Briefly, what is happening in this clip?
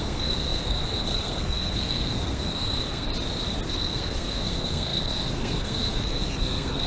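Crickets trilling steadily on one high pitch, over a low, constant background hiss.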